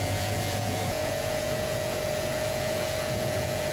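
Portable electric pressure washer running with a steady whine while its water jet hisses against a motorcycle. The whine steps slightly lower about a second in.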